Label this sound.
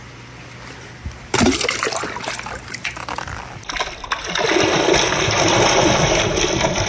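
water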